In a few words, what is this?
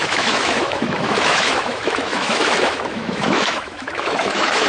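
water splashing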